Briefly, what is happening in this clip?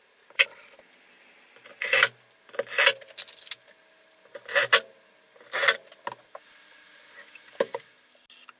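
Plywood parts being handled and set down.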